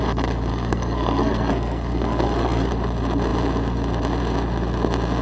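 Stick-welding arc crackling steadily as a 5/32 E8010 rod burns downhill on steel pipe, with one sharper pop near the end. Under it runs the steady drone of the Lincoln SAE 300 engine-driven welding machine.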